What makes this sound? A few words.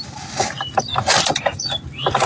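fish splashing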